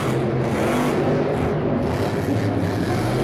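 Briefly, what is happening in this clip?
Grave Digger monster truck's supercharged V8 engine revving hard and continuously, its pitch rising and falling over and over as the throttle is worked.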